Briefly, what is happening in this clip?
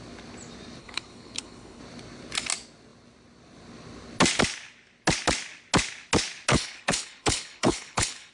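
Ruger 10/22 semi-automatic rifle firing Remington subsonic .22 LR rounds: sharp shots, first a few spaced singles.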